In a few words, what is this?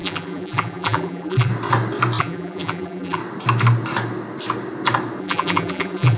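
computer keyboard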